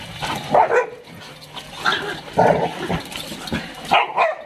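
A pack of dogs play-fighting, with several short barks one after another.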